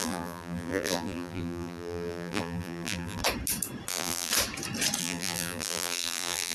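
Plastic shrink-wrap on a phone's retail box crinkling as it is handled: a few light clicks and taps at first, then bursts of crinkling from about three and a half seconds in that become steady and loudest near the end.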